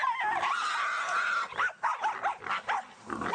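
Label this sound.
wild boar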